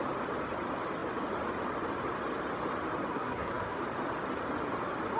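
Steady rushing roar of a nearby waterfall. Near the end, a short high-pitched voice cry that falls in pitch.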